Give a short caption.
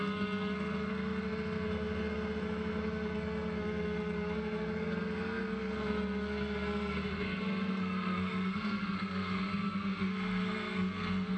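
Quadcopter's electric motors and propellers whirring steadily, heard from the camera on the copter's own frame.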